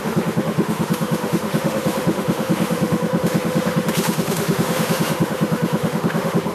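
The small engine of a bangka outrigger boat running steadily, its rapid, even pulses chugging along at one unchanged speed.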